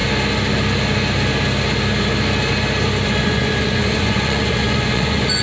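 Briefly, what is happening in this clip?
Farm tractor engine running at a steady speed under load while it drives a round baler through the PTO, heard from inside the cab as an even, unbroken hum of several tones.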